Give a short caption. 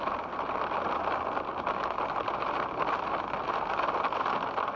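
Heavy water noise on a moving car, heard from inside: rain and spray off the wet, flooded road hitting the body and windscreen as a dense hiss.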